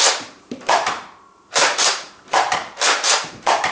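Nerf Rival Hades, a spring-powered pump-action foam-ball blaster, firing shot after shot. About five sharp cracks come roughly one a second, each trailing off in a short rattle of the spring.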